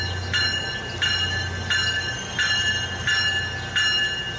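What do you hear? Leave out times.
Tri-Rail double-deck commuter train drawing slowly into the platform and stopping.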